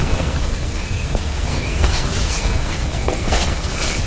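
Footsteps of a hiker walking down a grassy forest trail, irregular soft thuds, while a bird repeats a short high chirp a little more than once a second.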